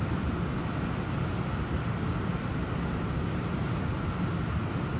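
The Mistaya River roaring as white water through a narrow rock slot canyon: a steady, loud rush of water.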